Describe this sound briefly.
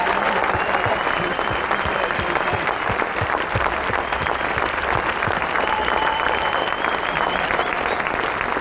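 Large audience applauding.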